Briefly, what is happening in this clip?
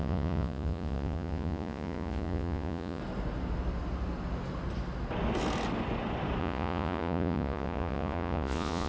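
50cc motorcycle engine running, its low note dropping out and coming back, over road noise.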